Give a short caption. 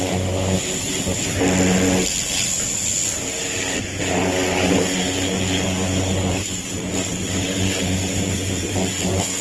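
Pressure washer running steadily, its spray hissing against the mower's deck and wheels.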